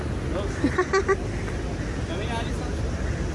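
Outdoor street ambience with a steady low hum and passers-by's voices. About a second in come three quick, loud, pitched blips, the loudest sounds here.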